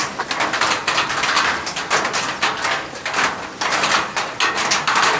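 Heavy rain in a downpour: a dense, steady patter of drops.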